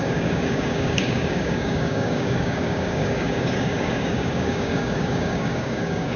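Steady mechanical hum and fan-like whir of a running automated conveyor boat loader, with a faint steady tone. A short high click sounds just under one and a half seconds in.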